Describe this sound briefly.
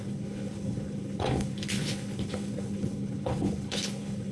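Scattered light knocks and clicks of food and kitchenware being handled during cooking, over a steady low hum.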